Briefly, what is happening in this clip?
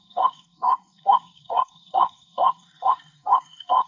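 A rail's call.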